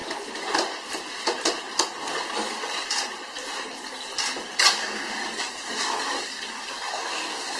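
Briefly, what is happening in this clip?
Elephants drinking at a waterhole: water splashing and dripping from their trunks, many short splashes over a steady hiss.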